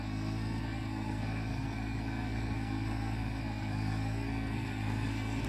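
Kubota compact tractor's diesel engine running steadily under load as the tractor tills its way forward in one pass. Its note stays even throughout.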